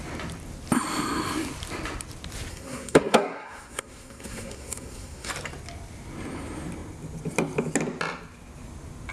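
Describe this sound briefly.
Screwdriver scraping and prying at lithium-ion cells wedged in the plastic cell holder of a Ryobi 40 V battery pack, with irregular clicks and clattering as the holder is handled.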